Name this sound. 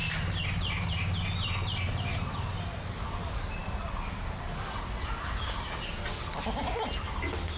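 goat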